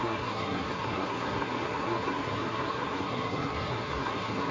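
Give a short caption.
Sur-Ron X electric dirt bike under way, its motor and drive whining in several pitches that rise and fall with speed over a steady rush of wind and tyre noise.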